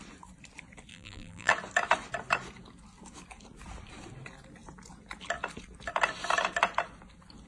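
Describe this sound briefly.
Golden retriever puppy eating chopped raw vegetables from a plate.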